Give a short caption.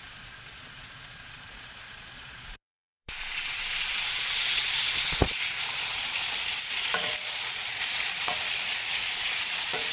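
Chopped onion sizzling softly in a pan; after a brief break a louder, steady sizzle of chopped peppers, tomatoes and onion frying.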